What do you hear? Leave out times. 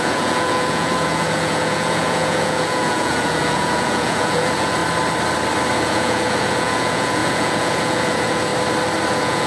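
Diesel engine of a mobile wood chipper running steadily with a constant whine over its noise.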